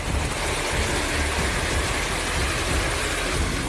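Fast-flowing floodwater rushing and churning across a paved road: a steady, loud rushing noise.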